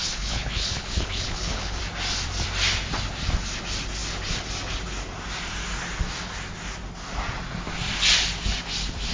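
Chalkboard duster rubbing across a chalkboard in repeated back-and-forth strokes, wiping off chalk writing.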